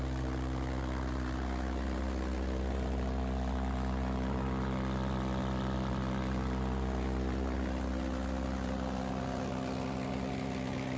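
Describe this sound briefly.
A Dragon pulsejet engine rated at about 275 pounds of thrust running steadily at full power: a loud, continuous, low-pitched drone with a rich stack of overtones.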